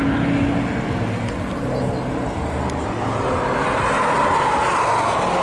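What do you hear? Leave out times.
Road cars driving past one after another on a race track. A close group goes by first, their engine notes rising as they accelerate.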